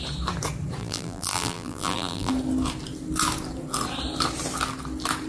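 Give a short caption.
Close-miked biting and chewing of crunchy food, with sharp crisp crunches.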